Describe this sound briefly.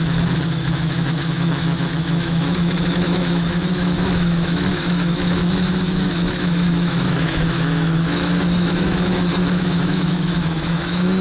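Quadcopter's SunnySky 980 kV brushless motors and propellers humming steadily, heard from a camera on the frame.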